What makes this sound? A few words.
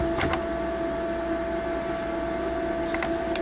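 model train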